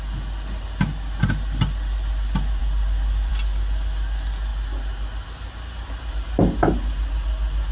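Light clicks and taps of a screwdriver and small screws against the sheet-steel casing of a car cassette stereo during lid removal, then two louder knocks close together about six and a half seconds in. A low steady hum runs underneath.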